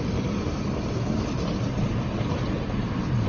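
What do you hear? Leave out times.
Rhaetian Railway Capricorn electric multiple-unit train humming steadily, its motors and fans running as it creeps slowly along the platform.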